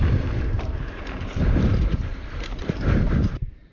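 Wind rushing and buffeting over the microphone on a moving bicycle, a dense low rumble with scattered knocks from the ride. It cuts off suddenly near the end.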